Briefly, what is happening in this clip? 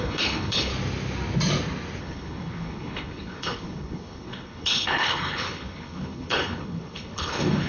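Cutlery and ceramic dishes clinking at a dining table: a scattering of short, sharp clinks in two clusters.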